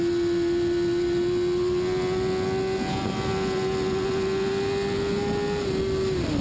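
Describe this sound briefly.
BMW S1000RR inline-four engine at racing speed, heard on board with wind noise.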